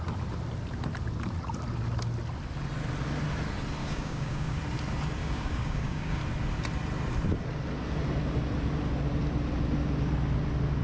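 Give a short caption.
A steady, low engine drone over wind noise on the microphone.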